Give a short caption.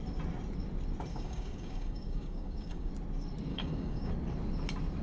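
Small carving knife whittling wood by hand: quiet slicing and scraping of the blade.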